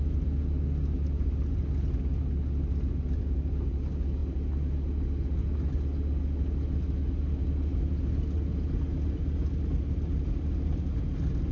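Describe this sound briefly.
Car driving at speed: steady low engine and road rumble.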